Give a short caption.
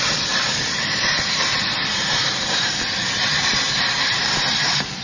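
Pro-Plas 1530 CNC plasma cutter cutting sheet steel. A steady machine hum with a thin steady tone.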